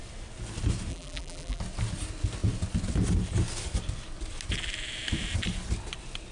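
French bulldog puppies playing and wrestling on an artificial-grass mat: irregular soft thumps, bumps and scrabbling paws, loudest a little past two and a half seconds in, with a short higher-pitched sound about four and a half seconds in.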